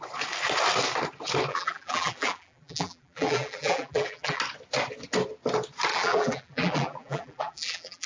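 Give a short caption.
Upper Deck Artifacts hockey card box being opened and its foil card packs torn and crinkled open by hand. It starts with a few scattered crackles.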